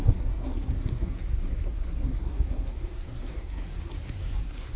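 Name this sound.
thunderstorm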